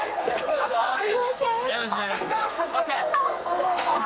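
Several voices talking over one another in excited chatter, high-pitched, with laughter.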